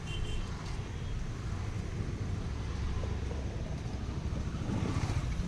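Steady low rumble of road traffic, swelling a little about four and a half seconds in.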